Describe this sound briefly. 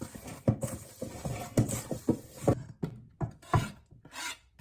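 Hands kneading minced pork with salt and spices in a stainless steel bowl: an irregular run of short smacks and squishes, with the meat knocking against the bowl.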